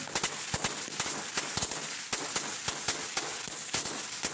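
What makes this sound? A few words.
firecrackers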